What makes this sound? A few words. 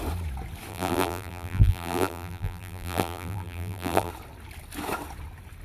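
water splashing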